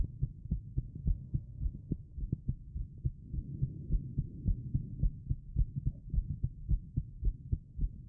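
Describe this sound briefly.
A woman's own fast heartbeat heard through an acoustic Littmann stethoscope with a microphone on it: a quick, regular train of low thumps, with a few slow swells of low rushing sound.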